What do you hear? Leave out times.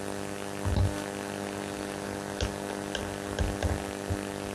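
Steady electrical mains hum with a few small, sharp clicks and taps scattered through it, as of small tools working on a watch case.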